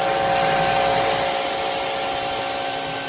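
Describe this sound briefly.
2005 DoAll 13 × 13 inch horizontal band saw running, a steady hum of several tones under the hiss and spatter of coolant splashing over the blade and work.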